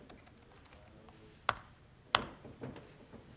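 Typing on a computer keyboard, picked up by a room mic: scattered light keystrokes, with two sharper key strikes a little over half a second apart around the middle.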